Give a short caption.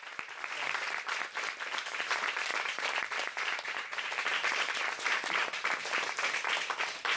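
Audience applauding: dense clapping that starts suddenly and continues steadily.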